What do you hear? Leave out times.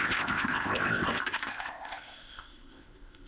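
A scuba diver breathing through a regulator underwater.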